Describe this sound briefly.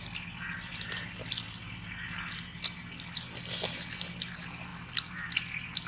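Close-up eating sounds: grilled tandoori chicken being torn apart by hand and chewed, with many irregular small clicks, smacks and wet squishes over a steady low hum.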